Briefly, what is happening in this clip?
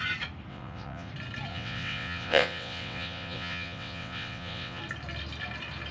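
Liquid being ladled from one wok and poured into another.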